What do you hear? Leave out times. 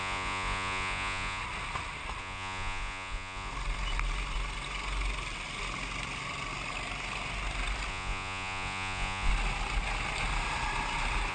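Go-kart engine running at speed, heard from on board the kart, its pitch slowly falling and rising again as the throttle is lifted and reapplied through the corners.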